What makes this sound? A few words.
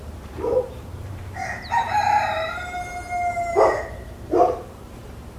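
rooster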